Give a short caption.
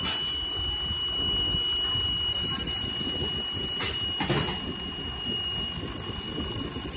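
Two short beeps from a capsule coffee machine's buttons.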